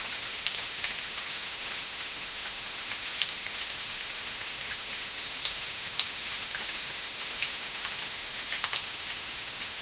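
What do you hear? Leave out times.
Steady rain falling on shrub foliage and fallen leaves: an even hiss with many scattered sharp ticks of single drops.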